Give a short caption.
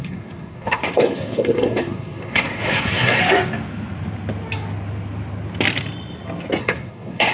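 Stainless steel pots, plates and tumblers clattering and clinking irregularly as they are washed by hand, some knocks ringing briefly.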